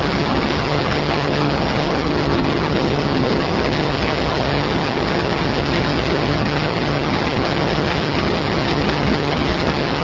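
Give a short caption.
Steady wind rush over the microphone mixed with a motorcycle engine running at road speed, loud and unchanging throughout.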